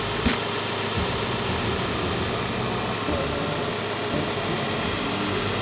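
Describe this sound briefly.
Belt grinder running steadily while a knife blade is held against the belt to sharpen its edge.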